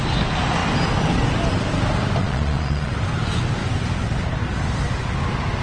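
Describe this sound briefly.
Outdoor market-street ambience: a steady low rumble of road traffic with people talking in the background.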